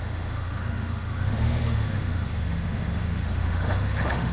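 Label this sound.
car engine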